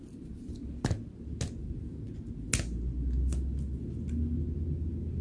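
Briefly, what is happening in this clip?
Trading cards being handled off-camera.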